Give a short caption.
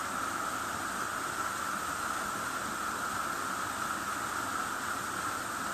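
Waterfall pouring into a rock pool.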